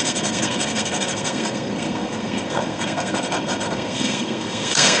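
Felt-tip permanent marker scratching softly on paper as a dark area is filled in with short strokes. A single sharp click about five seconds in.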